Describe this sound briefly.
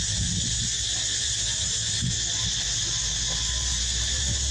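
Steady, high insect chorus.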